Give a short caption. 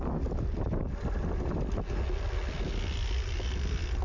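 Wind rumbling on the microphone over the rattle and tyre noise of a cyclocross bike being raced over rough ground.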